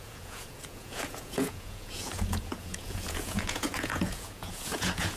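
A cat's paws and claws scratching and rustling on a corrugated-cardboard scratcher bed as it turns around and settles in, a run of light clicks and scratches with one sharper click about one and a half seconds in.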